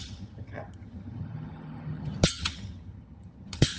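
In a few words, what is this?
punch-down tool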